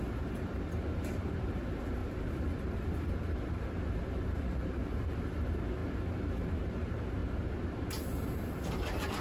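Route bus under way, heard from inside: steady engine and road rumble. A brighter hissing noise comes in suddenly near the end.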